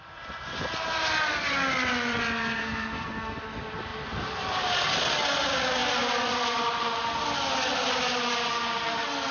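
IndyCars' 2.2-litre twin-turbo V6 engines at racing speed passing one after another. Each engine's pitch drops as the car goes by, the next one following a few seconds later.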